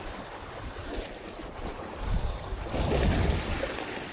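Shallow seawater washing and sloshing over rocks at the shoreline, with wind buffeting the microphone; the washing grows louder about three seconds in.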